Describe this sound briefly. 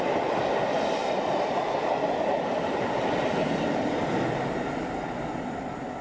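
LMS Royal Scot class 46115 Scots Guardsman, a three-cylinder 4-6-0 steam locomotive, passing at speed at the head of a train of coaches.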